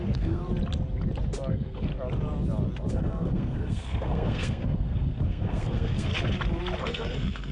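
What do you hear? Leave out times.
Steady wind noise on the microphone of an open bass boat on a lake, with scattered sharp clicks and knocks.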